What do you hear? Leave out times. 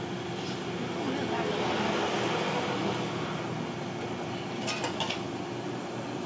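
Food-stall kitchen clatter: scattered knocks and clinks of a cleaver on a wooden block, and a metal strainer and plates against steel pots, as greens are blanched and served.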